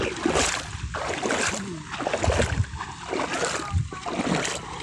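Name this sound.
water splashing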